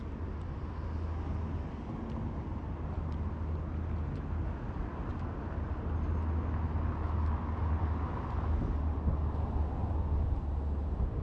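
Steady low rumble of distant city road traffic, with no clear single event standing out.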